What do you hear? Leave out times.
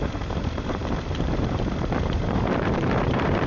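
Wind rushing over the microphone of a camera on a moving BMW GS adventure motorcycle, with the bike running underneath.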